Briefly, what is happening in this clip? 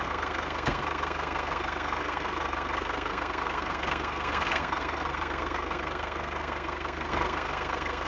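Small motor of a miniature model engine running steadily, with a constant whine and a low pulsing hum, and a couple of sharp clicks.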